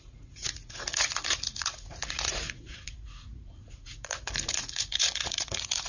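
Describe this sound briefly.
Score football card pack wrapper being torn open and crinkled by hand. Light handling sounds come first.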